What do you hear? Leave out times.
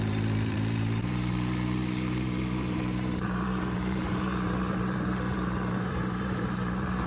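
New Holland 3600 tractor's diesel engine, fitted with a Holset turbocharger, running under way.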